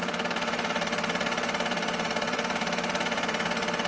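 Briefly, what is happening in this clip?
Film-loop projector running steadily: an even mechanical whir with a constant hum, unchanging throughout.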